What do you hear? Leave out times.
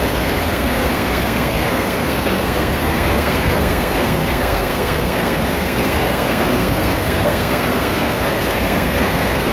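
Steady rain falling on a corrugated zinc roof and clay tiles, an even dense hiss with no let-up.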